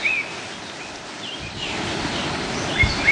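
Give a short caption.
Small songbirds chirping and singing, many short high chirps and quick whistled notes over a faint steady outdoor hiss.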